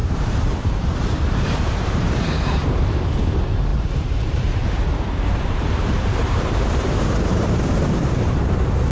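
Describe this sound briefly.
Loud, steady rushing wind noise as the airflow of a paraglider in flight buffets the camera's microphone.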